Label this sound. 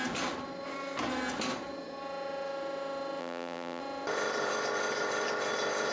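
power hammer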